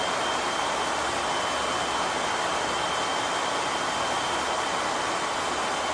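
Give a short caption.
Steady in-flight cockpit noise of a KC-135 Stratotanker: an even rush of engine and airflow noise, with a thin, steady high-pitched whine over it.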